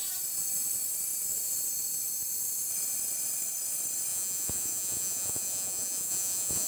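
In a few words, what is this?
hiss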